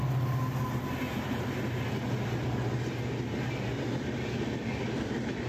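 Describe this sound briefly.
Indian Railways WDG-4 (EMD GT46MAC) diesel locomotive passing at speed.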